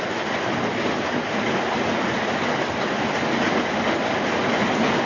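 Steady, even rushing hiss of background noise, with no distinct knocks or clicks.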